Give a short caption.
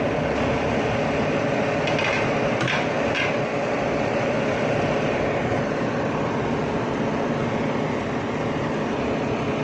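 Pot of dinuguan (pork blood stew) at a rolling boil, giving a steady bubbling noise.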